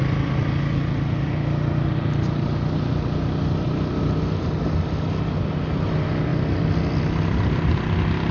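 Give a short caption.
Motorcycle engine running steadily on the move.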